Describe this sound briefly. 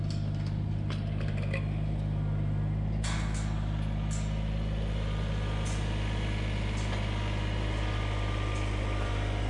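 Kubota compact tractor's diesel engine running steadily as it drives, with a few sharp clicks and rattles early on.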